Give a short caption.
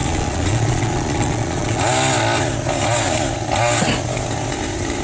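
Chainsaw engine running through a cut in a tree limb.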